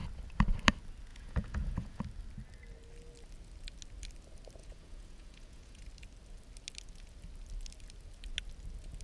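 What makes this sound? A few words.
underwater ambience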